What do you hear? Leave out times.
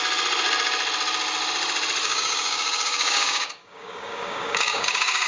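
A lathe tool cutting a spinning wooden piece on a wood lathe.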